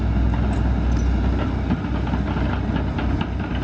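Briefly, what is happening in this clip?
Volvo EC210 crawler excavator's diesel engine running steadily.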